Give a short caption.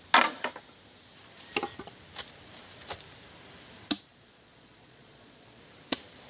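Wood being sawn by hand.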